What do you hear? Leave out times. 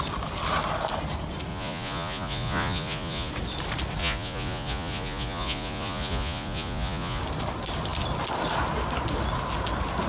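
Small birds chirping faintly.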